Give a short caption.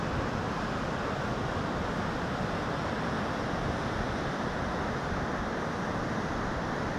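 Elwha River rapids.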